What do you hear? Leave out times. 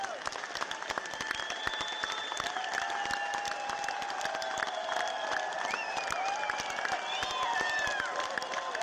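Concert audience applauding and cheering: dense, continuous clapping with voices calling out over it, rising and falling.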